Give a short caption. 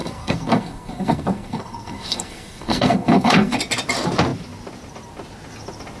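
Intermittent knocks, clatters and scrapes of metal and plastic parts as a truck's AC condenser and intercooler are worked loose and shifted at the front of the radiator stack.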